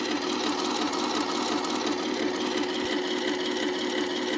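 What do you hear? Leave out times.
Remote-control Tiger 131 tank model's simulated engine sound playing from its onboard speaker, a steady, rapid rhythmic idle that runs on without change.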